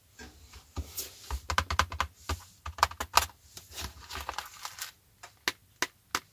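Hands handling a plastic-wrapped keyboard box: a quick run of clicks, taps and crinkles of the wrapping, then three separate clicks near the end.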